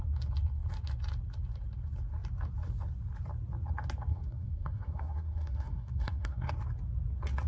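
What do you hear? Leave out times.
Dwarf hamster chewing crunchy compound pellet food: quick, irregular small crunches and clicks, over a steady low hum.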